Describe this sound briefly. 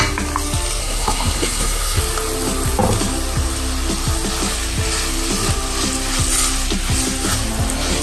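Minced meat and onions sizzling in hot fat in a stainless steel pot while a wooden spatula stirs and breaks up the meat. The spatula knocks against the pot now and then, about five sharp taps.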